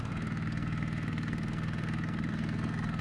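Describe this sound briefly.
Single-cylinder diesel engine of a two-wheel walking tractor running steadily while it drags a loaded trailer of rice sacks through mud.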